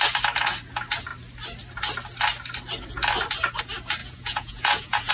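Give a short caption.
Alcohol swab being scrubbed and twisted over the plastic hub of a central venous catheter lumen.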